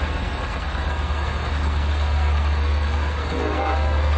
Borden Ave, Long Island City, NY, Verenigde Staten - Long Island City Railway
Zoom H4n Pro